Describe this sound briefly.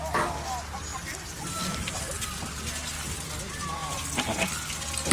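A young child's short, high vocal sounds over outdoor playground background.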